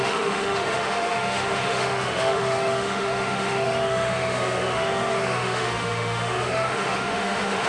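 Tractor engine running at a steady speed under load, pulling a disc harrow through dry soil, with a constant drone and a steady whine over it.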